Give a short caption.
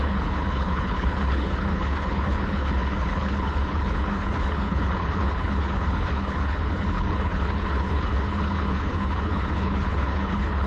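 Light aircraft's engine and propeller running steadily in cruise flight, with airflow rushing past the microphone mounted outside the plane. The drone holds an even pitch and level throughout.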